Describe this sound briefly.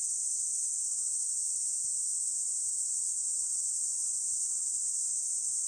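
A dense chorus of many cicadas singing together as one continuous, high-pitched hiss that never breaks or changes.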